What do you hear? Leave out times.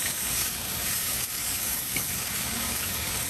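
Skewered squid and sausages sizzling on a hot flat-top griddle: a steady frying hiss.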